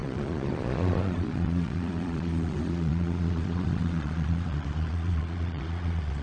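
Low engine hum of a vehicle, swelling about a second in and easing toward the end.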